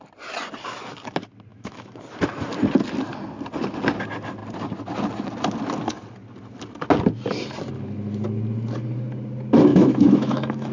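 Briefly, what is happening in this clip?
A taped cardboard shipping case being opened: tape slit along the seam, flaps pulled back, and shrink-wrapped hobby boxes scraping and crinkling against each other and the cardboard.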